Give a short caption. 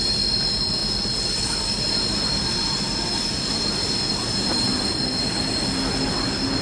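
A set of Norfolk Southern SD40E diesel locomotives running past, engines rumbling.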